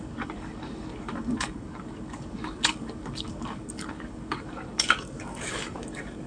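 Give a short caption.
Close-up eating sounds of two people chewing creamy chicken pastel and rice eaten by hand.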